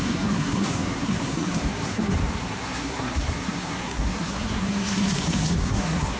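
Water spraying from a handheld shower head onto wet hair and splashing into a salon shampoo basin during a rinse. An uneven low rumble runs underneath.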